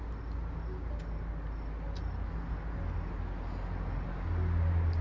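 Steady road-traffic noise, with a vehicle's low engine hum growing louder about four and a half seconds in. A few faint clicks sound along the way.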